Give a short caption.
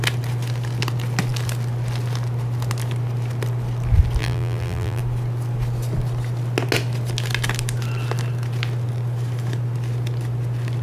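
Reformed gym chalk blocks squeezed and crumbled by hand: scattered sharp crunches and crackles.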